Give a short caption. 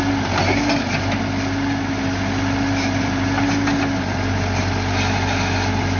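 Hidromek 102B backhoe loader's diesel engine running steadily while its backhoe arm digs out a tree stump, with a few sharp knocks.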